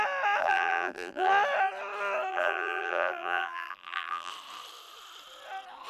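A high-pitched voice crying and wailing in several long, wavering cries, which stop about three seconds in and give way to a quieter hiss.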